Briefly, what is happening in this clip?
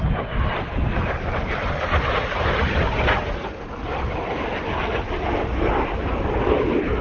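Kawasaki T-4 jet trainer's twin turbofans roaring as it flies over.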